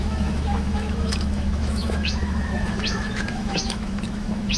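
Close-up eating sounds: wet chewing and lip-smacking as people eat eel stew and rice with their hands, in short irregular smacks over a steady low hum.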